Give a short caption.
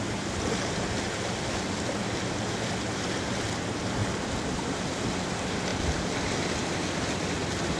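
Steady rush of water from a container ship's bow wave as the hull pushes through the river, with a faint low hum underneath.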